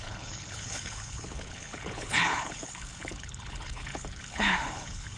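Steady wind rumble on the microphone over choppy water, with two heavy breathy exhalations, one about halfway through and one near the end, from an angler worn out by a long fight with a big bass.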